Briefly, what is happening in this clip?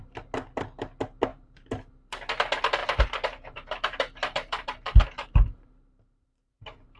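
A cardboard shipping box being opened and handled by hand: flaps folding and scraping, with scattered knocks and a few louder thumps.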